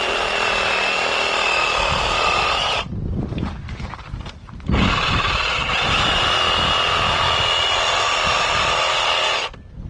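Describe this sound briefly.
Reciprocating saw cutting through a pig's rib bones along the spine.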